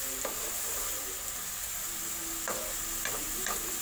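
Sliced onions sizzling in hot oil in a non-stick wok as they brown, stirred with a wooden spoon. The spoon knocks sharply against the pan a few times, three of them close together in the second half.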